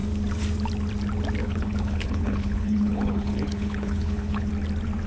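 A small boat motor running at a steady speed, a constant low hum, with water splashing and lapping against the hull.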